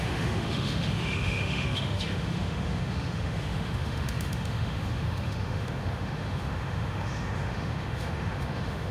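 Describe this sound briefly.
Outdoor city ambience: a steady low rumble of distant traffic.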